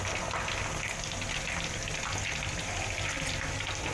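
Pieces of turmeric-spiced chicken deep-frying in a wok of hot oil: a steady sizzle with frequent small crackles and pops.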